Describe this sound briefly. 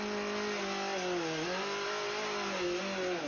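Telehandler's diesel engine running, its speed rising and falling again and again as the hay grapple is worked.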